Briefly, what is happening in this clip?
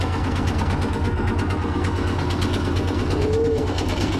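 A small wooden boat's engine running steadily under way.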